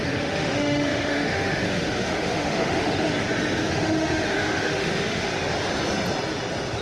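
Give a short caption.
ЭП2Д electric multiple unit passing close by at speed, with the steady rolling noise of its wheels on the rails.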